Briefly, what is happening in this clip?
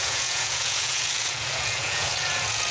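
Demolition derby cars' engines running and revving in the arena, under a steady din of crowd noise from a packed grandstand.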